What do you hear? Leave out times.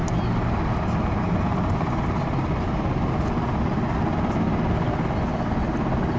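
Steady drone of a Lockheed P-3C Orion's four turboprop engines and propellers in flight.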